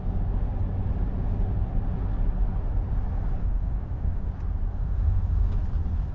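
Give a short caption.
A car driving: steady low rumble of engine and road noise.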